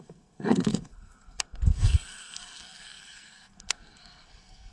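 Knocks and thumps of gear handled on a plastic fishing kayak, then a cast: a whirr of line running off a fishing reel that falls in pitch for about a second and a half, followed by a sharp click.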